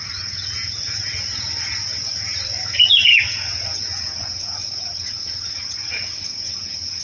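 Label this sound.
bulbul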